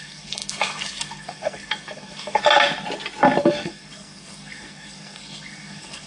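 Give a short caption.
A whole fish being rinsed and swished by hand in a shallow stream.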